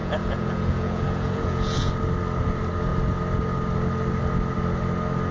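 Small motorboat's engine running at a steady speed, a constant hum, with a brief hiss about one and a half seconds in.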